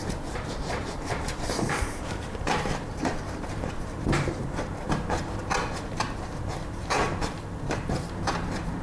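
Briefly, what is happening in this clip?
Hands kneading and pressing soft bread dough on a floured wooden cutting board.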